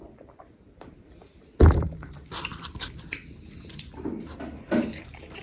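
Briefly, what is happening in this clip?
Close-miked mukbang eating: chewing and biting on mouthfuls of a McDonald's Big Mac and fries, with scattered small clicks from handling the food and its cartons.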